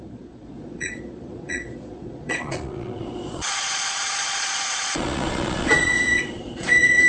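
Whirlpool over-the-range microwave oven: two short keypad beeps as it is set, then a steady hum while it runs. Two longer end-of-cycle beeps follow, and a sharp click near the end as the door is pulled open.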